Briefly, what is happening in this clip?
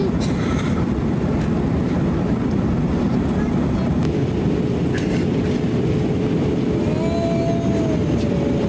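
Steady jet airliner cabin noise in flight: a constant low rush of engines and airflow, with a few faint clicks along the way.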